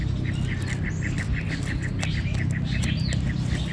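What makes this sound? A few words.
bird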